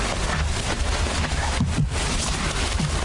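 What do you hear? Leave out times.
Steady low rumble and hiss from the found-footage camera's audio.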